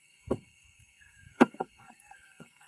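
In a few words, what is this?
knocks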